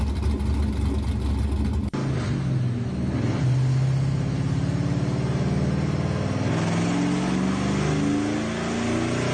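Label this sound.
car engine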